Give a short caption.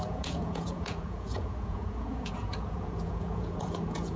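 A deck of oracle cards being shuffled and handled by hand, with sharp card snaps and clicks at irregular intervals over a steady low background hum.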